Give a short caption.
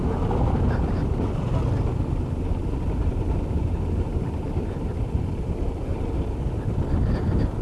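Honda NC 750X parallel-twin motorcycle riding along a cobblestone road: a steady low rumble of engine, tyres and wind.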